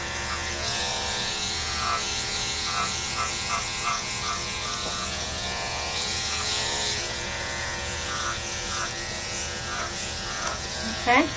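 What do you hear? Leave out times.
Electric dog clippers fitted with a 7F finishing blade, running with a steady hum as they shear a standard poodle's coat.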